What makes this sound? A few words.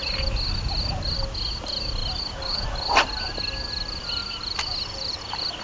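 insects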